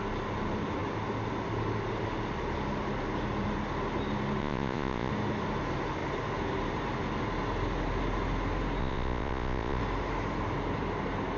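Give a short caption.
HGV lorry's diesel engine running steadily at low speed, heard from inside the cab as a constant low hum with road noise.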